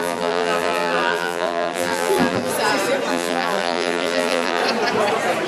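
Low, indistinct chatter of several people talking at once, with no single voice standing out.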